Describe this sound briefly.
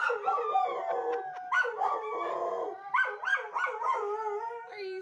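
A dog howling along to a child blowing a plastic recorder.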